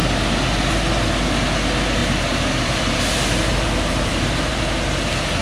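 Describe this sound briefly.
Thaco Forland FC950 4WD truck's diesel engine pulling under a heavy load of acacia logs on a dirt forest track.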